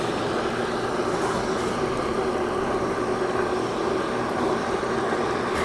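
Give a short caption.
Steady mechanical hum of a running motor, holding one low tone without change.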